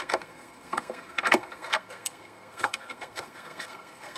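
Irregular small clicks, ticks and rattles of hands working the 8 mm mounting nuts off the taillight studs and handling the taillight housing.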